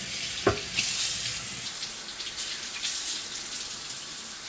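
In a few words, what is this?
kitchen tap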